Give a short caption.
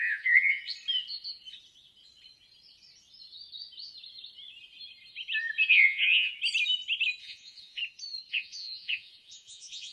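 A songbird singing.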